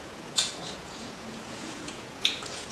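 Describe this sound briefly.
Close-up eating sounds from eating fish curry and rice by hand: about five sharp, irregular wet smacks and clicks.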